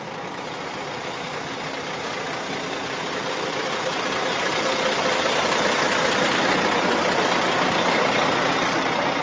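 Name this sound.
vehicle horn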